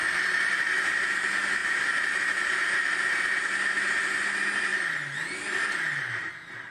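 Electric mixer grinder running steadily, grinding a thick coconut and chana dal chutney. About four and a half seconds in it is switched off, and its hum falls in pitch as the motor winds down to a stop.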